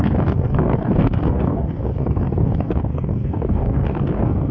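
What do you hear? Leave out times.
Wind rushing over the microphone of a moving motorcycle, a steady low rush broken by frequent gusty buffets, with the bike's road noise mixed in.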